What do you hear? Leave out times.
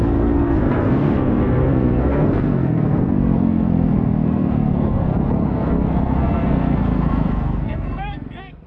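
Honda CRF450R motocross bike's single-cylinder four-stroke engine heard from the rider's helmet camera, its revs rising and falling at part throttle over wind noise on the microphone.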